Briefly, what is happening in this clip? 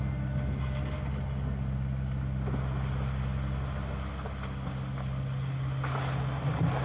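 CAT 307E mini excavator's diesel engine running steadily while the bucket works through water and rock, with splashing and water pouring from the bucket.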